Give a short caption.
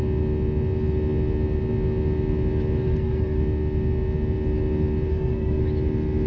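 Boeing 737-800's CFM56-7B turbofan engines during the climb-out, heard inside the cabin over the wing: a loud, steady rumble with a drone of several held tones.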